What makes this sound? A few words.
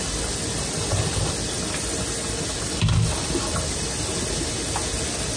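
kitchen faucet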